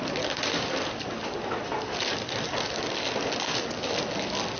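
Crumpled packaging wrap crinkling and rustling as it is pulled apart by hand, with three sharper crackles.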